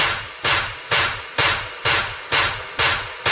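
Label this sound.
percussion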